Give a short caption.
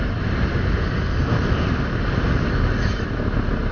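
Wind rushing over the microphone of a rider's camera as the arm of a Fabbri Giant Booster thrill ride swings the gondola through the air.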